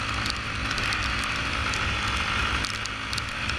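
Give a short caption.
Yamaha Lander 250's single-cylinder four-stroke engine running under way, heard through heavy wind noise on the microphone.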